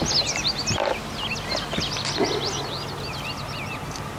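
Songbirds singing: many quick, high chirps and short rising and falling notes overlapping, with one brief, louder and lower sound about a second in.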